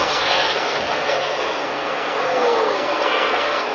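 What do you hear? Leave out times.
Eurocopter EC120 Colibri helicopter hovering low over the ground, its single turboshaft engine whining and its main rotor thudding steadily.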